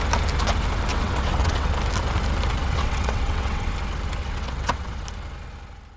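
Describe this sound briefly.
Car engine sound running steadily with a low rapid pulse under a hiss and scattered clicks.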